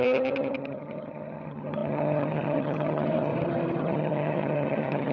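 Electric scooter running along a street, its motor giving a steady drone that drifts slowly up and down in pitch with speed, under wind rushing on the microphone.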